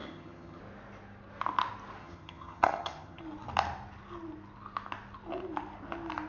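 A person biting into and chewing a crisp, crunchy food: a few sharp crunching bites, the loudest just over two and a half seconds in, with smaller crackles and mouth sounds between them.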